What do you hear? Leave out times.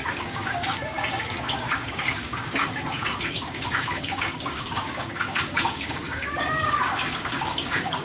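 Water boiling hard in a steamer pot, a steady dense bubbling and spattering, steaming banana-leaf-wrapped pepes.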